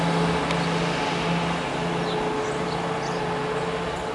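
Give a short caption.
Class 170 Turbostar diesel multiple unit approaching along the platform, its underfloor diesel engines giving a steady hum that slowly eases.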